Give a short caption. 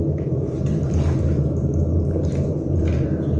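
Wet squelching of raw marinated chicken pieces and vegetables being stirred with a silicone spatula in a plastic bowl, with scattered short clicks and taps of the spatula against the bowl. A steady low hum runs underneath.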